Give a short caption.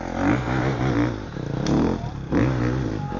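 GasGas dirt bike engine revving hard in repeated bursts as the rider works the throttle up a steep hill climb, its pitch rising and falling several times.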